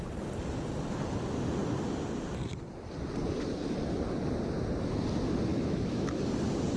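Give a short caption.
Ocean surf breaking and washing up the beach, with wind buffeting the microphone. The rush rises and falls in long surges.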